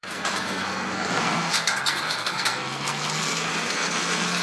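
An engine running with a steady low drone, and a few sharp metallic clanks about two seconds in from metal crowd-control barriers being dragged and dropped.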